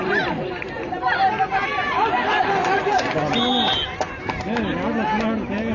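Crowd of spectators chattering, many voices talking and calling out at once, with a short high whistle about three and a half seconds in.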